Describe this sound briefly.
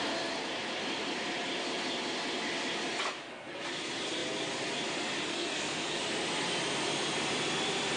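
Hastings diesel-electric multiple unit heard from the driving cab, its diesel engine running under power with a steady drone.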